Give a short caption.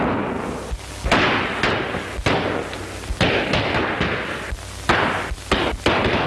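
Gunfire in a shootout.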